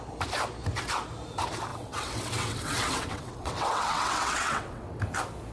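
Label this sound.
trowel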